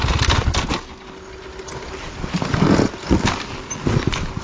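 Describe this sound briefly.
Enduro dirt bike engine revving in repeated throttle blips, pitch rising and falling again and again, as the bike is ridden over a log and along a rough forest trail. The sound breaks off abruptly a few times.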